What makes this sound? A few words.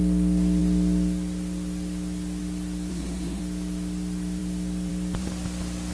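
mains hum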